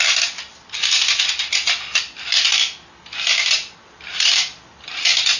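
Baby rattle toy shaken back and forth: plastic beads clatter inside its clear plastic shell in a burst about once a second.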